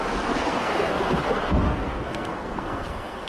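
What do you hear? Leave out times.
River water rushing through a shallow riffle around a fishing kayak running down it, with wind buffeting the microphone.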